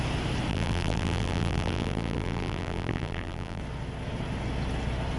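Truck's engine idling, a steady low hum under a hiss, with one short click about three seconds in.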